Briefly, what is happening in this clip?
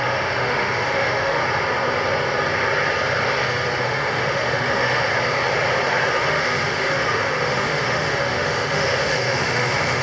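Five diesel-electric freight locomotives hauling a loaded grain train, their engines running in a steady low drone that grows gradually louder as the train approaches.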